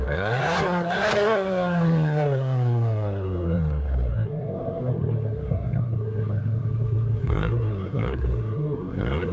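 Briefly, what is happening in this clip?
Abarth 500's 1.4 T-Jet turbo four-cylinder revved repeatedly while standing still.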